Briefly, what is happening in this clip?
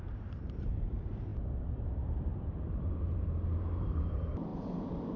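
Outdoor city ambience: road traffic noise with wind rumbling on the microphone.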